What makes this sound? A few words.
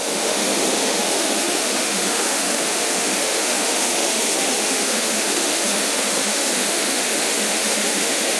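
stream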